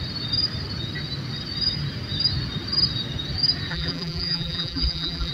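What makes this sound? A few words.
cricket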